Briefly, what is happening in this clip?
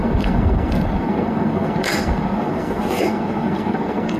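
Close-up eating sounds of snail curry eaten by hand: small wet clicks and smacks.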